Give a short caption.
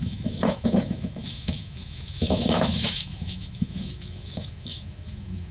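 Gold-tone metal chain necklace being handled on a cloth-covered table: links clinking.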